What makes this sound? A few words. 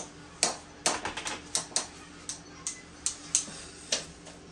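clicks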